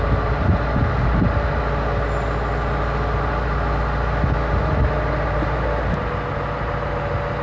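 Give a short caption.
Scania V8 diesel truck engine running steadily with a held, multi-toned hum, driving the hydraulics of its truck-mounted knuckle-boom crane as the boom unfolds and extends.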